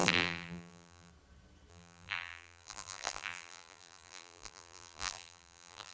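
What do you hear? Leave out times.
Pool shot.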